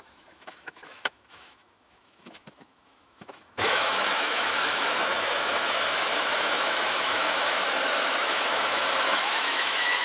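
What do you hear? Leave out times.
Makita HS7601 190 mm circular saw, running on a guide rail, cutting through a white-faced sheet panel.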